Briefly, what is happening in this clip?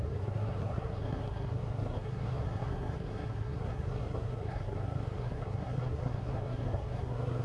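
ATV engine running at a steady cruising pace, a constant low drone with no change in speed.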